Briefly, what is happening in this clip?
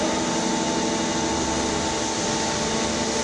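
PVD vacuum coating machinery running steadily: a constant mechanical hum carrying several held tones over an even noise, without change.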